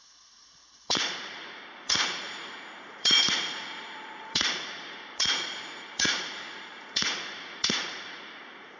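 Nine rifle shots from a 7.62x39 AK-pattern rifle fired semi-automatically at roughly one per second, two of them in quick succession about two and a half seconds in, each echoing off the surroundings. A short thin ringing follows a few of the shots.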